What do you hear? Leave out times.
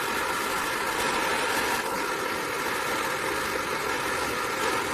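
Handheld butane gas torch on a gas can burning with a steady rushing hiss as it lights the wood chips in a smoke generator.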